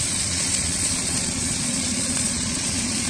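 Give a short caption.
Ribeye steaks sizzling steadily on the grates of a portable gas grill, topped with herb garlic butter.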